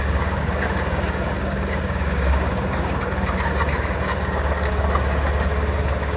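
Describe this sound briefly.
Engines of heavy earthmoving machinery running, a steady low drone.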